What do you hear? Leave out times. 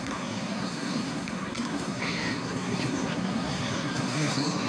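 Outdoor ambience with small birds chirping.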